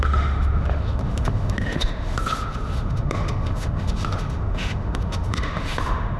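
Pickleball rally: a quick run of sharp hollow pops from paddles striking the plastic ball and the ball bouncing on the court, about nine hits in under seven seconds.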